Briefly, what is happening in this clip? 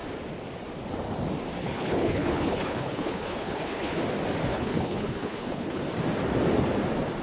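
Small sea waves washing in over shallow water on a sandy beach.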